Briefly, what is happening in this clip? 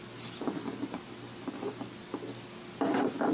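Light taps and knocks of small tools handled on a wooden desk: a tube of flux picked up, used and set down, and a soldering iron taken up again.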